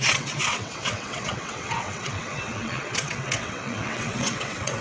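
A small blade scraping a slate pencil in short, faint, irregular strokes, each a dry little scratch.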